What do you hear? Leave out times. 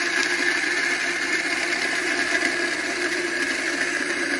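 Almond Cow plant-milk maker switching on and running, its motor spinning the blade that grinds cashews with water into cashew milk.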